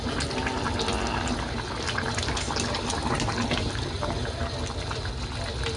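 Stew simmering in a saucepan while a plastic spatula stirs it: a steady bubbling hiss with many small clicks and scrapes of the spatula against the pan.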